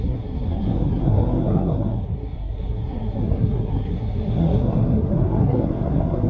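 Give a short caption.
Wind rushing over an action camera's microphone in flight under a tandem paraglider, loud and gusting, with a faint steady high tone above it. A few sharp clicks come near the three-quarter mark.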